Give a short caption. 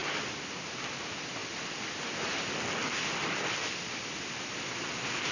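Steady rush and splashing of water in an aerated fish-farming tank, air bubbling up through the surface, with a few louder swells.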